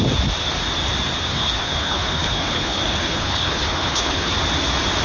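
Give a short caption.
Hurricane-force wind and rain in trees.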